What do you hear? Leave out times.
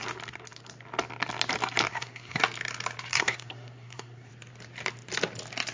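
Clear plastic blister packaging crinkling and crackling in irregular bursts as hands pull small toy parts out of it.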